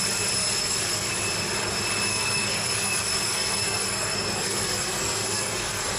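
Steady jet turbine noise on an airport apron: an even roar with a high-pitched whine held at a constant pitch.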